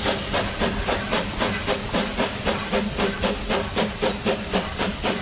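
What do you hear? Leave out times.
Steam locomotive working.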